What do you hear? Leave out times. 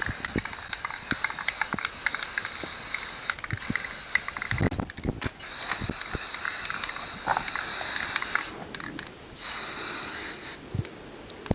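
Aerosol spray-paint can hissing in long bursts.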